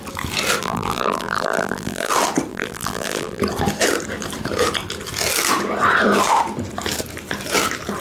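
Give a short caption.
Pit bull chewing and crunching a raw pony rib close to the microphone: irregular, rapid cracks and crunches of teeth on bone throughout.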